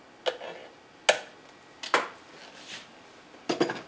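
A knife knocking and scraping inside a blender jar, separate sharp taps about a second apart, as the water sitting on top is worked down into the thick blend with the motor off.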